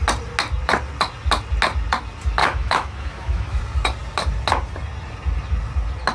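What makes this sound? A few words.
chainsaw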